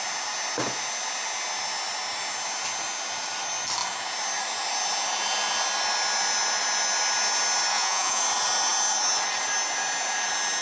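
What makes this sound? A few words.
heat gun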